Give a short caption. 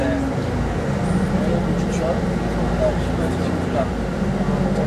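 Tour bus driving, heard from inside the cabin: a steady road and engine rumble, with the engine note rising and falling as it changes speed.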